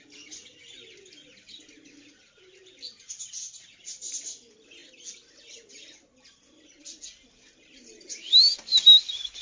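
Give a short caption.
A flock of domestic fighter pigeons.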